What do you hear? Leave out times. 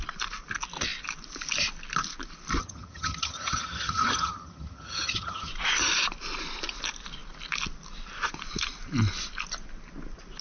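Close-up eating sounds of a meal of rice and pork curry: chewing and biting, with many irregular small clicks and crackles.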